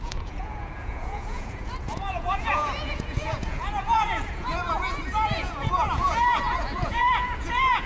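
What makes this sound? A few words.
players shouting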